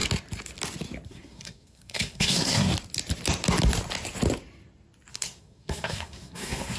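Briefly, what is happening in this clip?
A parcel's packaging being torn open by hand.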